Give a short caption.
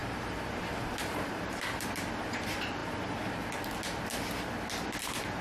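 Thin plastic water bottle crackling and clicking as it is handled and drunk from.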